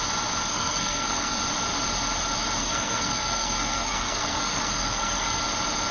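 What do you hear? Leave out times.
Vertical milling machine running steadily, a fly cutter spinning to deck the face of a welded cast-aluminum housing, with a constant high whine.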